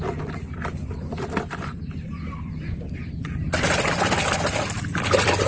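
Plastic toy vehicles clicking and knocking together in a tub. About three and a half seconds in, a hand starts splashing hard in muddy water.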